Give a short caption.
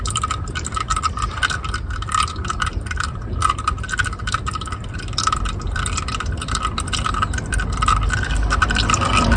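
Used engine oil dripping and dribbling from the Triumph Stag's oil filter housing into a drain pan: a rapid, irregular run of small ticks over a faint noise.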